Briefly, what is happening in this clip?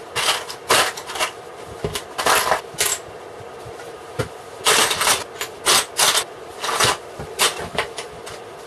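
Small plastic building bricks being handled and snapped together.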